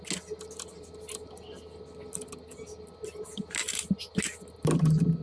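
Small metal parts being handled and fitted by hand: scattered light clicks and taps, a few sharper ones around three and a half seconds in, over a steady hum that grows lower and louder about four and a half seconds in.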